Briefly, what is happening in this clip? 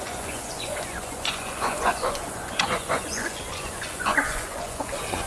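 Chickens clucking faintly.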